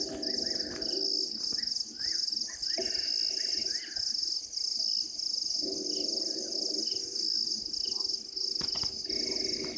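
A night chorus of crickets chirping in a steady, even pulse that runs throughout. Over it come short rising-and-falling calls from other night animals, and a lower buzzing sound that comes and goes three times for about a second each.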